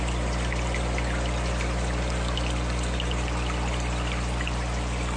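Aquarium water trickling and splashing steadily from the tank's filter return, with faint scattered drips, over a steady low hum.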